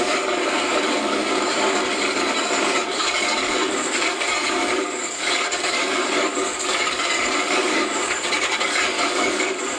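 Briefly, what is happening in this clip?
4x4 mud truck's engine running steadily, heard loud from inside the cab.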